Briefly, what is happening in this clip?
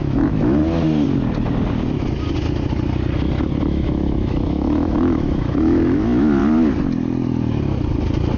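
KTM EXC-F 350 dirt bike's single-cylinder four-stroke engine being ridden hard, revving up and down as the throttle opens and closes.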